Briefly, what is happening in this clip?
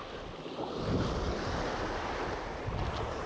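Small waves washing onto a rocky shore, with wind buffeting the microphone.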